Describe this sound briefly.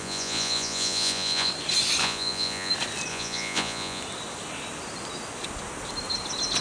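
Woodland birds chirping and trilling on and off.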